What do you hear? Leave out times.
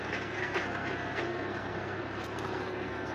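Tractor engine running steadily while a rear-mounted rotary tiller churns the soil, with irregular clacks and knocks of clods striking the tiller.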